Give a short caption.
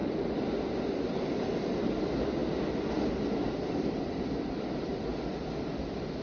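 IRT subway train of R62A cars pulling into an underground station. A loud steady rumble of wheels on rail swells as the cars come alongside, with a few sharp clicks over the rail joints.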